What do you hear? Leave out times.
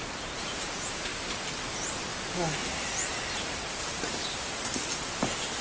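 Steady outdoor background noise.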